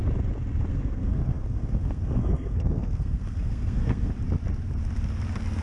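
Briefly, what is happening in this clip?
Motorcycle ridden in heavy rain: steady wind noise on the microphone over engine and wet-tyre noise.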